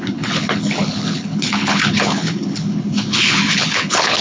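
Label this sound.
notebook pages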